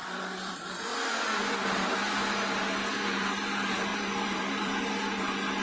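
Britânia countertop blender motor running steadily, puréeing a full jar of guava pulp. Its steady hum dips briefly about a second in, then settles at a slightly higher pitch. A low-powered blender, loaded all at once.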